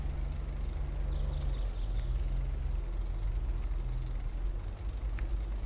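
Stone train of large hopper wagons rolling past slowly, a steady low rumble of wheels on rail.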